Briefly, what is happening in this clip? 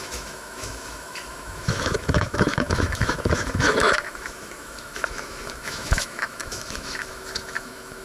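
Kitchen handling on wooden cutting boards: a series of sharp knocks and clicks as a knife and other things are set down.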